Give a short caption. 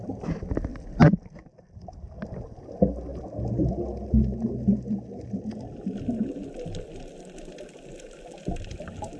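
Muffled underwater rumble picked up by an action camera in a waterproof housing.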